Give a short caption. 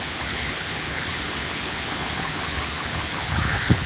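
Crows cawing a few times, faint against a steady outdoor hiss.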